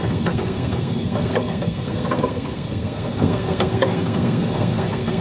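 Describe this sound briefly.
Steam hissing steadily from a 12-inch gauge 0-4-2 tank steam locomotive in steam, with a few short clicks and knocks scattered through it.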